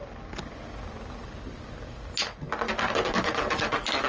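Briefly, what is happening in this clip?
Two Beyblade spinning tops in a plastic stadium: a faint whir with a few light ticks.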